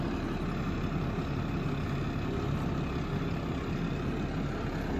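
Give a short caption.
Vehicle engine running steadily while driving slowly, heard from inside the cab.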